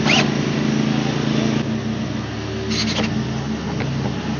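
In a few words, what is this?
motor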